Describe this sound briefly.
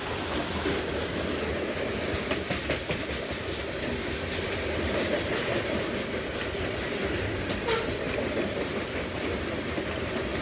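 CSX manifest freight train's cars (covered hoppers, tank cars and gondolas) rolling past at close range: a steady rumble with the clatter of the wheels over the rails.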